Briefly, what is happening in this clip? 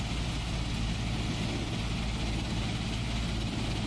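JCB 3DX backhoe loader's diesel engine running under working load as the front loader scoops and lifts sand, with the engine note shifting a few times as it changes speed.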